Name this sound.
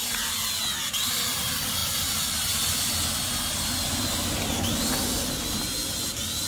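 drone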